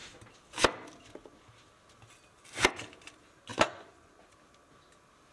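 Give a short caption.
Kitchen knife knocking on a wooden cutting board as onions and garlic are cut and peeled.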